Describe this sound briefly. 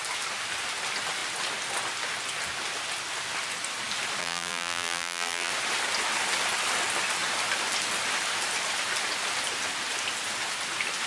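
Steady rain falling on foliage and ground, a dense even patter.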